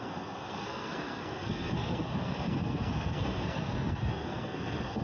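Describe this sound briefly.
Small Gulf of Mexico waves breaking just offshore and washing up the sand.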